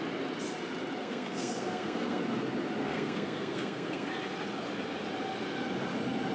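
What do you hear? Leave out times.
Freight train of loaded tank wagons rolling past close by: a steady, loud rumble of wheels on the rails, broken by a few sharp clicks at irregular intervals.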